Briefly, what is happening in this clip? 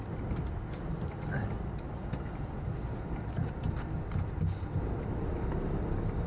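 Scania lorry's diesel engine running steadily at low speed, heard from inside the cab as the truck creeps along.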